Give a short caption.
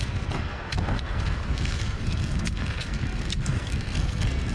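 Wind buffeting the microphone with a steady low rumble, broken by scattered sharp clicks and knocks.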